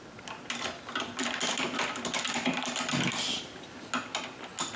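Rapid light clicks and taps of wood and metal as a wood block is fitted against a chainsaw cylinder on a mini lathe and the tailstock handwheel is turned. The clicking is dense for about three seconds, then thins to a few scattered clicks. The lathe is not running.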